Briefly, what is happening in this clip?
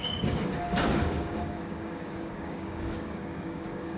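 Otis elevator doors sliding shut.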